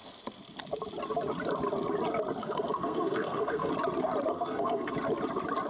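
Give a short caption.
Scuba diver's exhaled breath bubbling out of an open-circuit regulator, heard underwater.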